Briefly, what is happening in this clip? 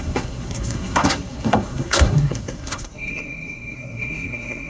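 Someone getting into a car: keys jangling and the car door clicking and knocking.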